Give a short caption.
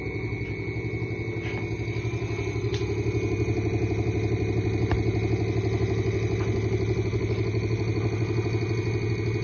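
Edison 1893 iron-clad DC battery fan running with its brass blades spinning: a steady motor hum with a rapid flutter and a thin high whine, plus a few faint ticks.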